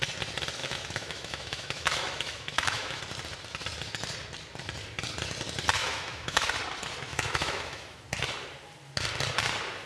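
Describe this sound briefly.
Fireworks display: firework mines and coloured stars firing in a rapid series of sharp shots, each fading away.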